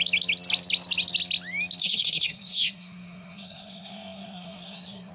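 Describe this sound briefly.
European goldfinch singing: long runs of fast, liquid twittering.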